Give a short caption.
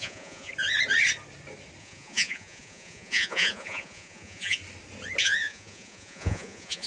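Caged budgerigars chirping and squawking in short calls, scattered throughout.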